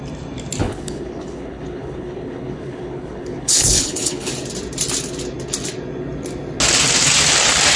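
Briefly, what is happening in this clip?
Scattered clinks and knocks of kitchenware.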